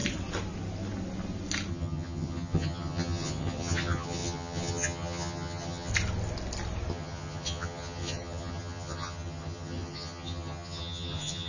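Eating by hand from a stainless steel plate: scattered soft, wet clicks and smacks as fingers mix and scoop rice and dal, and as the food is chewed, over a low steady hum.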